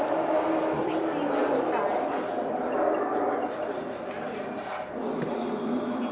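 Indistinct chatter of voices at a café counter, with no single clear speaker.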